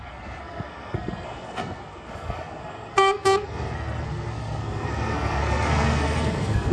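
Scania P94 230 flatbed truck giving two short horn toots as it approaches, then its five-cylinder diesel engine running steadily and growing louder as the truck drives up and turns past, before fading.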